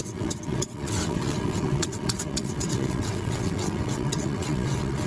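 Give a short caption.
Steady low roar of a gas stove burner under a large aluminium kadai as Maggi noodles simmer.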